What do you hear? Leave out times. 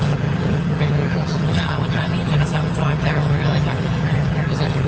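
Steady low rumble of road and engine noise inside a moving car's cabin.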